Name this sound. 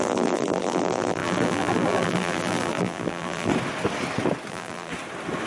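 wind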